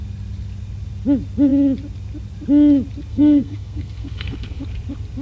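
Great horned owl hooting: four deep hoots, a short one and then a longer one, a pause, then two more.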